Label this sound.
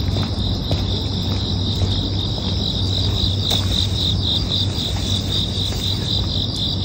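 insects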